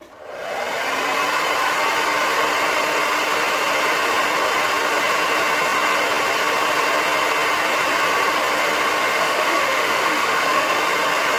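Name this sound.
hair dryer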